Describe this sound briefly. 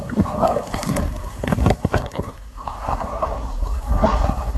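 Rain falling on a swimming pool, a steady hiss with many individual drop taps, picked up by an iPhone's microphone.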